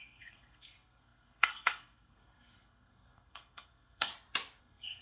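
Eggs being cracked with a kitchen knife: sharp taps of the knife on the eggshell, a pair about one and a half seconds in and four more between about three and a half and four and a half seconds in, with quieter crackles of the shell breaking.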